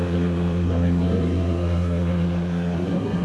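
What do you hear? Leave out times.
Cabin noise of an Embraer EMB-120 Brasilia turboprop climbing out after takeoff: a loud, steady, low propeller drone from its Pratt & Whitney PW118 engines, heard from a seat beside the wing.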